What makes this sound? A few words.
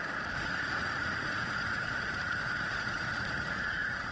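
motorcycle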